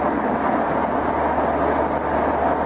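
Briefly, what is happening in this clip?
Rushing wind and road noise from a moving car, picked up by a camera mounted on the outside front of the car. The rush is loud and steady.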